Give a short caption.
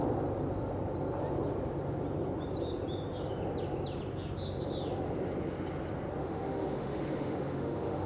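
Boeing 787-8 jet airliner's twin turbofan engines rumbling high overhead, slowly fading as it moves away.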